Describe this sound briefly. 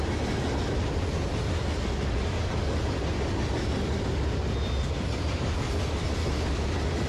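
Covered hopper cars of a CSX manifest freight train rolling past: a steady, loud noise of steel wheels running on the rails.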